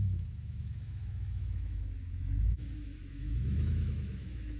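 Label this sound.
pickup truck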